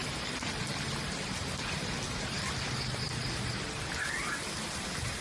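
Rain falling, a faint steady hiss with scattered single drops ticking.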